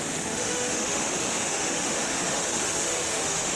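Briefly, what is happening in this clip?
Yamaha Niken's three-cylinder engine running under way, its pitch rising and falling with the throttle, under steady wind and road noise on a camera mounted low by the front wheels.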